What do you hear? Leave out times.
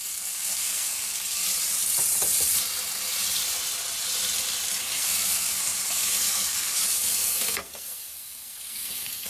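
Water running from a kitchen tap into a stainless steel sink while dishes and drinking glasses are washed, with occasional knocks of the crockery.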